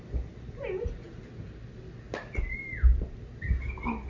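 Squeaky plush duck dog toy squeezed: a few short high squeaks, the longest about three-quarters of the way in, falling in pitch. A couple of dull thumps on the floor come with it.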